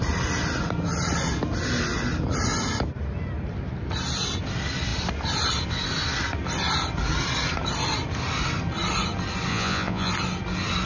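Hand-operated plastic barrel air pump being worked in quick strokes, a rasping rush of air through the hose on each stroke, about two strokes a second. The pumping pauses briefly about three seconds in, then carries on.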